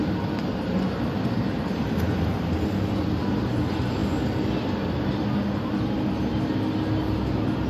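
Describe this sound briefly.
Engines of several sports cars running at low speed, a steady low rumble with no revving.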